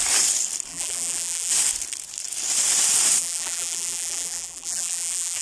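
Close rustling and crinkling in about four bursts of a second or so each: handling noise right at the microphone as things are moved over the forest floor.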